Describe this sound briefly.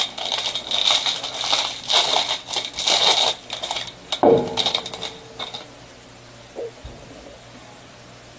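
Plastic wrapping around a stack of baseball cards crinkling and tearing as a hanger box is opened and unwrapped by hand, with scattered crackles and taps of cardboard and cards being handled.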